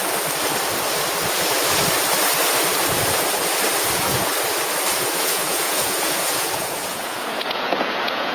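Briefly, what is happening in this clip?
Rushing whitewater of a small mountain river, heard from an inflatable kayak as it runs down into a rapid. The rush grows steadily louder as the boat reaches the white water.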